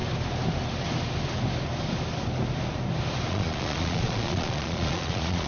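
Hurricane wind and heavy rain rushing steadily around a car, with wind buffeting the microphone.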